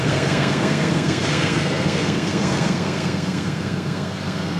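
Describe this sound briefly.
Dewulf RA3060 self-propelled potato harvester, driven by its 310 hp Deutz six-cylinder diesel, working alongside a Massey Ferguson tractor.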